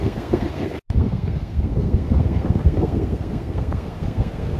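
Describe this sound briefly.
Wind buffeting the microphone in uneven gusts, with surf in the background.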